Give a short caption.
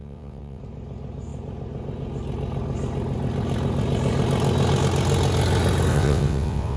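Class 37 diesel locomotives with English Electric V12 engines approaching, their engine rumble growing steadily louder.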